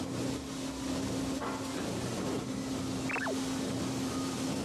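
Scrap-processing machinery running in a factory hall: a steady mechanical hum and drone with scattered faint clicks, and a short squeal that falls in pitch a little past the middle.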